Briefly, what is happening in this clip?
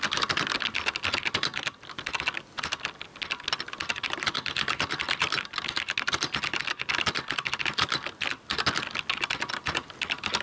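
Fast typing on a Videonics-branded Cherry G80 mechanical keyboard, its key switches giving rapid sharp clicks.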